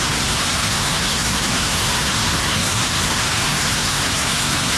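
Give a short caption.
Waterfall and shallow rapids rushing over a rock shelf: a steady, unbroken noise of falling and running water.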